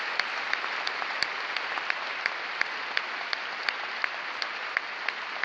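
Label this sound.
audience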